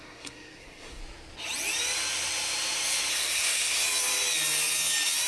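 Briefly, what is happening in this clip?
Circular saw crosscutting a wooden I-joist.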